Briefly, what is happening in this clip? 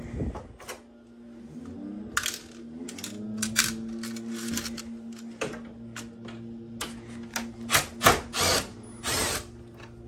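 Screws and hand tools clicking and clattering, with several short rasping bursts, as the cover-panel screws of a ductless mini-split head unit are taken out. A steady low hum runs underneath.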